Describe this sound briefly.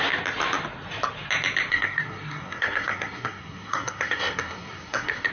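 Caged male black francolin giving soft clicking calls.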